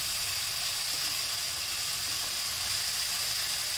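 Chopped vegetables frying in oil in a non-stick pan, sizzling steadily while a wooden spatula stirs them. They are cooking in oil alone, with no water added.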